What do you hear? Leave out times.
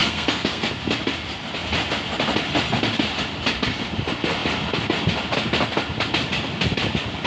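Passenger train running along the track, heard from aboard: a steady rumble with the wheels clattering over the rail joints.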